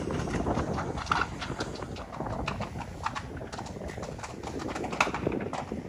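Wind buffeting the phone's microphone in a steady rumble, with many irregular sharp cracks and pops scattered over it, the strongest about five seconds in and near the end.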